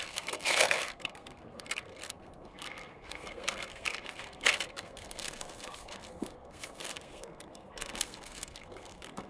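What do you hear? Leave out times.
Baking paper rustling and crinkling under hands handling bread dough, with scattered small clicks and snips from scissors cutting the dough.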